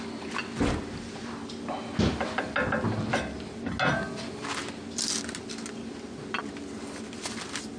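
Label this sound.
brake pad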